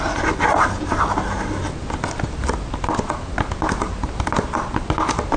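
Fingertips tapping and scratching on a cardboard product carton, faint: irregular light clicks throughout, growing more frequent in the second half, with a short rubbing scrape about half a second in.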